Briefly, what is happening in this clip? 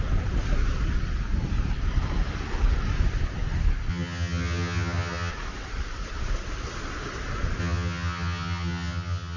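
Wind buffeting the microphone in uneven low gusts, over the steady wash of sea waves on a beach.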